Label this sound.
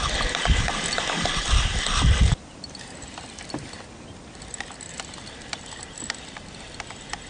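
handling noise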